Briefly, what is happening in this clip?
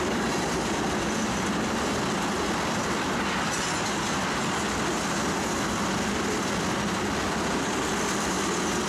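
Freight train of ethanol tank cars rolling past close by: loud, steady wheel-on-rail noise.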